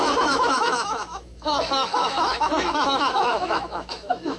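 Several young men laughing loudly together, breaking off briefly about one and a half seconds in, then laughing again.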